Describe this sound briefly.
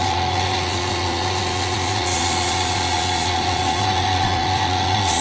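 Small wood lathe motor running with a steady hum while abrasive work goes on against the spinning maple-and-epoxy pen blank.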